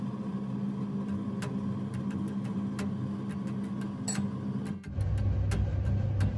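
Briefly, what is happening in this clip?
A steady low motor-like hum with scattered sharp clicks and crackles.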